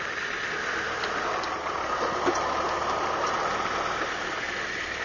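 Vehicle driving slowly, a steady mix of engine and road noise heard from inside the cab, with a few faint rattles.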